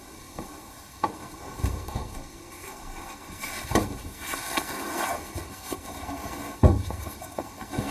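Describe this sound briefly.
Old boots being picked up and handled on wooden floorboards: scattered knocks and dull thumps against the boards.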